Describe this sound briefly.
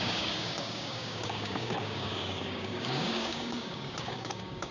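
A car passing on a nearby street.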